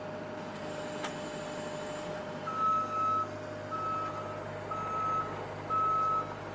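Skid steer loader's engine running steadily. About two and a half seconds in, its backup alarm starts beeping, about one beep a second, the signal that the machine is reversing.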